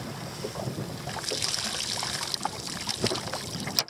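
Wind buffeting the microphone over small waves lapping and splashing against the boat's hull, with scattered light knocks. A sharp snap comes about four seconds in, and then the wind noise drops away abruptly.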